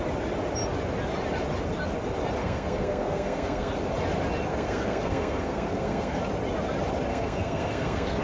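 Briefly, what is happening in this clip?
Vintage BMT Standard subway car running at express speed through the tunnel: a loud, steady rumble of wheels on rail and the old car body.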